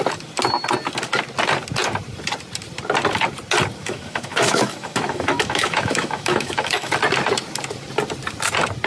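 Loose wooden pallet slats knocking and clattering irregularly under the boots of a person stepping across a stack of pallets, a quick run of sharp wooden knocks.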